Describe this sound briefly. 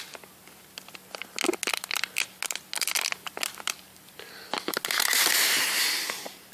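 Thin plastic water bottle crackling and crinkling as it is handled and squeezed, in bunches of sharp crackles with short pauses between.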